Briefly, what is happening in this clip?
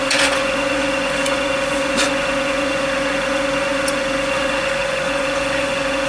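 Steady electrical hum, one even mid-pitched tone over a fainter lower one.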